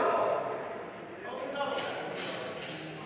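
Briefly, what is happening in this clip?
Steel longswords striking in a fast exchange.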